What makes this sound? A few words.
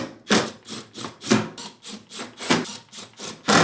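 screwdriving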